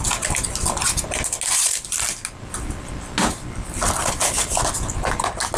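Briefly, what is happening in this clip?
A trading-card pack and its small cardboard box being opened and handled. The wrapper and card stock rustle and crinkle, with irregular sharp clicks and snaps.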